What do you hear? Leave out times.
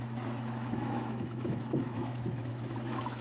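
Water sloshing and splashing as a hand net is swept through a water-filled plastic barrel.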